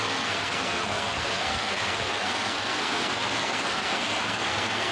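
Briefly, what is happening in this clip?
Steady rush of water from a rocky mountain stream and waterfall, with no distinct events.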